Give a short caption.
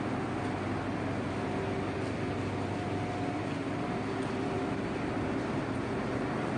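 Steady mechanical drone of tunnel ventilation and construction machinery inside a railway tunnel under construction, with a faint hum that fades in and out.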